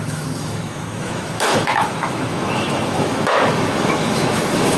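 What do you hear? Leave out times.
Hammer knocking on the back of a large sword blade forged from chainsaw steel, driving its edge into a green bamboo pole.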